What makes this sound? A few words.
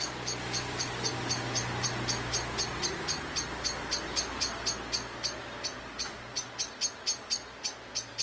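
chirping animal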